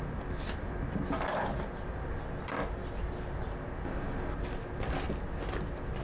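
Small hand tools and a carved wooden model rifle being set down on a wooden workbench: two sharp knocks about a second and a half and two and a half seconds in, with lighter clicks and handling noises around them.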